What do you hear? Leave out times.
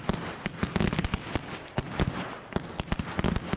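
Firecrackers going off on the ground in a rapid, continuous run of loud bangs and crackles.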